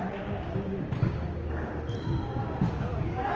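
Indoor volleyball play in a large gym hall: players' voices calling out, with the thuds of the ball being hit and passed.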